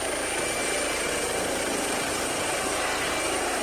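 Helicopter rotor sound for a toy helicopter: a steady, continuous whirring chop at an even loudness throughout.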